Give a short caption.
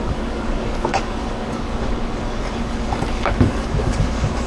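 A few light clicks and knocks.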